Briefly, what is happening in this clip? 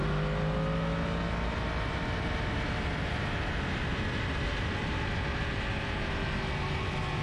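Yamaha FZ-10's crossplane inline-four engine running under way, over a steady rush of noise. Its pitch holds.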